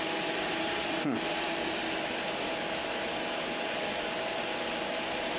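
Altair 8800 computer powered up and running, its cooling fan and power supply giving a steady hum with several steady tones. A short voice sound cuts in about a second in.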